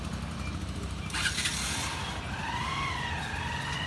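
Steady low rumble of street traffic and engines, with a short hiss about one and a half seconds in. In the second half a wavering tone rises and falls for about two seconds.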